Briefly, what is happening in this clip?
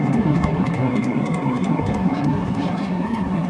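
Eberspacher diesel night heater running steadily, with a low combustion roar and fan whine through its silenced exhaust and air intake, and a fast regular ticking over it.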